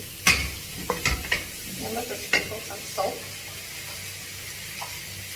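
Cherry tomatoes and yellow capsicum sizzling steadily in butter in a wok, with a wooden spatula stirring them and knocking against the pan several times. The knocks stop about halfway through, and only the sizzle goes on.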